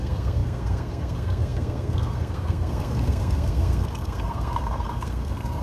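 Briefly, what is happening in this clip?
A small stream of water pouring from a feed pipe onto a 3D-printed waterwheel, giving a steady splashing trickle over a constant low rumble.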